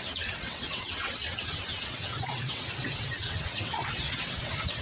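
Small birds chirping: many short, quick high chirps scattered throughout over a quiet outdoor background.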